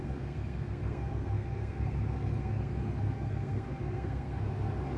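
Narrowboat's diesel engine running steadily, a low, even rhythmic beat.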